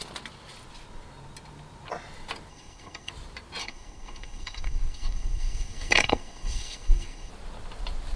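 Scattered light metallic clicks and clinks of rear drum brake hardware (shoes, springs and parking-brake cable) being handled and fitted onto the backing plate, with a few sharper knocks, the loudest near the end.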